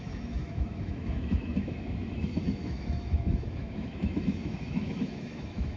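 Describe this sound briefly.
Train running along the track, its wheels clattering rapidly over the rails, with a faint high squeal from the wheels coming and going.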